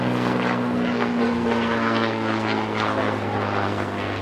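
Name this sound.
aircraft engine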